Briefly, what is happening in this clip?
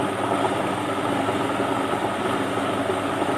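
A steady mechanical hum with no rhythm or change.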